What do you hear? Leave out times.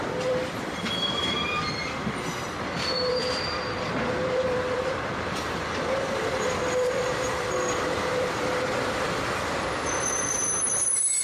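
A pair of DD51 diesel-hydraulic locomotives running while shunting tank wagons at low speed, with short high-pitched wheel squeals coming and going from the wheels on the yard's curves and points.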